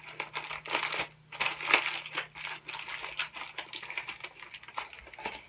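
A disposable glove holding leftover epoxy resin and wooden mixing sticks being balled up by hand: a run of irregular crinkling and small crackles.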